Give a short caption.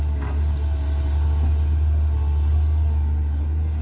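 Matador ME220 crawler excavator's diesel engine running under load, a steady low drone. Over it come frequent irregular sharp cracks and snaps as the bucket tears through dry brush.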